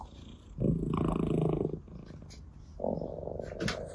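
Orange tabby cat purring close to the microphone, in two stretches about a second long each with a quieter pause between, the first the louder.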